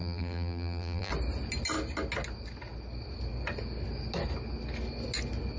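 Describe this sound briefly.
Scattered sharp metallic clicks and clinks of a wrench working the brake line fittings on an ABS module while the lines are threaded in and tightened, about six in all.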